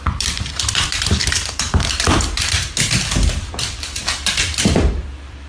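Rapid, irregular tapping and clicking, many light knocks a second, thinning out near the end.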